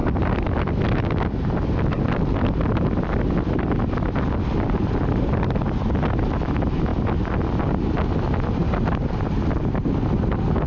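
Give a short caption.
Steady wind buffeting the microphone of a camera riding on a road bike at speed, a dense low rumble with many small ticks and rattles running through it.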